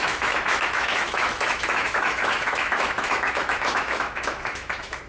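Audience applauding, starting abruptly and tapering off near the end.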